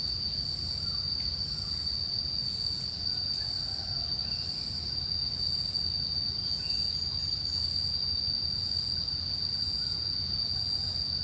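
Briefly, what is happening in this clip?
Forest insects droning: one continuous high-pitched tone, with a low steady rumble underneath.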